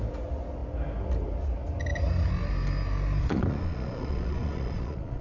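Electric motors and gearing of RC model construction machines whining over a steady low hum, with one sharp knock about three seconds in.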